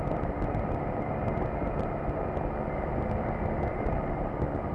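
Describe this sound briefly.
Wind buffeting heavily on the microphone in flight aboard a Quik GT450 flexwing microlight.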